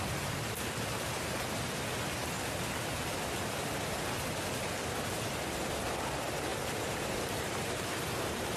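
Steady, even hiss of rain falling, with no other events.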